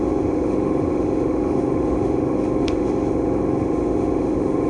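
A steady machine hum, like a motor running at constant speed, with one short sharp click about two and a half seconds in.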